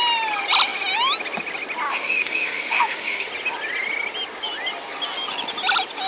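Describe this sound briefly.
Northern lapwings calling again and again, with many slurred, swooping calls that rise steeply and overlap through the whole stretch.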